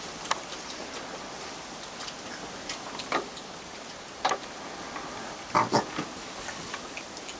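A raccoon drinking from a plastic bucket of water, making scattered wet lapping clicks and slurps, with a few louder ones around the middle. Underneath is a steady hiss of rain.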